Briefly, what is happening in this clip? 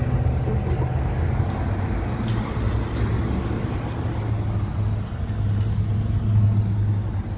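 Car engine idling: a steady low hum with no change in speed.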